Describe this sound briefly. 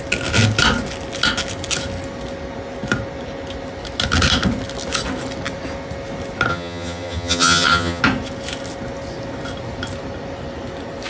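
Food prep with a knife on a wooden cutting board: scattered knocks and clinks of the knife and utensils.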